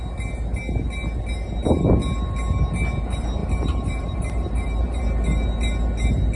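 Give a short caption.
Skunk Train passenger cars rolling, heard from the open platform between coupled cars.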